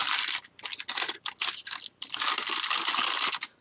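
Clear plastic bag crinkling and rustling as small cardboard die-cut pieces are handled and slid into it, in a few short bursts and then a longer stretch of about a second and a half near the end.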